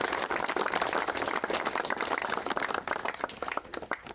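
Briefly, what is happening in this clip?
Crowd applauding: many hands clapping steadily.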